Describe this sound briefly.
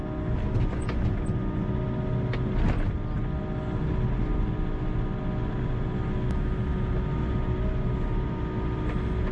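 Volvo EC60E mini excavator's diesel engine and hydraulics running steadily under load, heard from the cab, while the bucket digs into frozen ground and stony clods, giving scattered knocks and clatters.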